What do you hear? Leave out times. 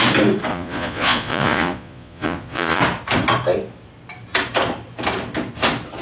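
Plastic clicks, snaps and scraping as air filters are slid and seated back into a Carrier wall-mounted split air conditioner's indoor unit.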